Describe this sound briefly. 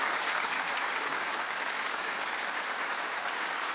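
Audience applause, breaking out all at once and holding steady.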